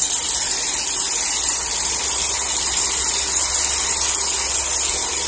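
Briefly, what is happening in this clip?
Stihl BG 65 leaf blower's two-stroke engine running steadily with the fan air rushing, during adjustment of the carburetor's high-speed screw.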